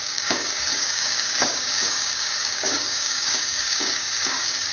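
Cooked basmati rice frying in a pan with a steady sizzle, while a wooden spatula stirs and tosses it in repeated scraping strokes, roughly one or two a second.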